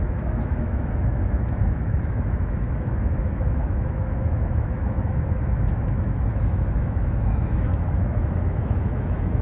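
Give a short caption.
Steady low rumble of road traffic, even and unbroken throughout.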